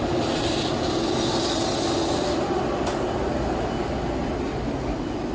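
Enoden (Enoshima Electric Railway) electric train pulling out of the station past the platform: a steady rumble of wheels on rail with a hiss, getting slightly fainter as it moves off.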